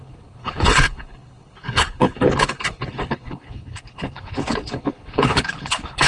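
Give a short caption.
Irregular clicks, knocks and light rattles of hand work with tools and small parts.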